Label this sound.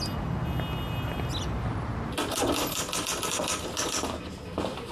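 typewriter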